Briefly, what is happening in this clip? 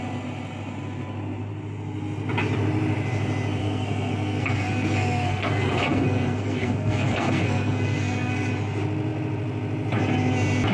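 Tata Hitachi crawler excavator's diesel engine running steadily under working load, with irregular knocks and clanks as the bucket digs and dumps soil.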